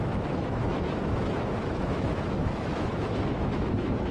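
Wind blowing across the microphone: a steady, loud noise with no distinct events.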